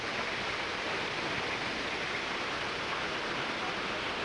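Hailstorm: hail and heavy rain pelting down in a steady, dense hiss, with no single strikes standing out.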